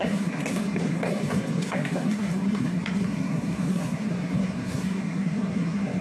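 Wooden spoon stirring chopped onion in a bowl, with light clicks and scrapes against the bowl that stop a little over halfway through. A steady low hum runs underneath throughout.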